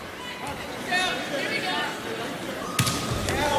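Indoor volleyball rally with arena crowd noise and scattered voices, and a sharp hit of the ball about three seconds in.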